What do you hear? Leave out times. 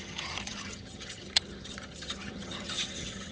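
Steady electric hum of a bow-mounted trolling motor, with a few sharp clicks from the baitcasting rod and reel as the fluke is cast and worked.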